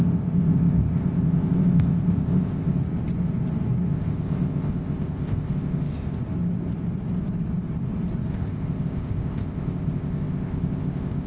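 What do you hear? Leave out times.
Cabin noise of an Airbus A350-900 taxiing: its Rolls-Royce Trent XWB engines at idle give a steady low hum with a fainter, higher steady tone. A few faint clicks are heard along the way.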